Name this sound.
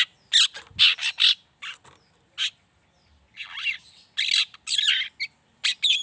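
shrike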